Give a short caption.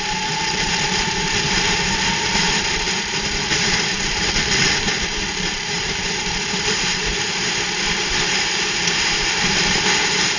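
Onboard sound of a racing rental go-kart's engine running under load, heard as a steady rattling noise with a hum whose pitch rises and falls gently with speed.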